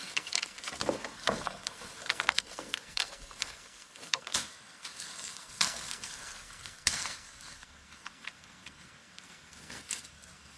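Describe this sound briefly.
Green bamboo poles knocking and clattering against each other as they are lifted and handled, with dry leaf litter rustling and crunching underfoot.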